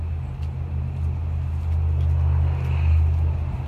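Wind buffeting the camera microphone: a steady low rumble that grows a little louder about one and a half seconds in.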